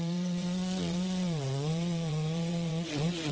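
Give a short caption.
Two-stroke chainsaw engine running unloaded.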